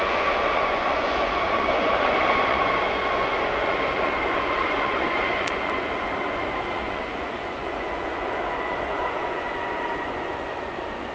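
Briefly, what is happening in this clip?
Airbus A350-900's Rolls-Royce Trent XWB engines on landing rollout.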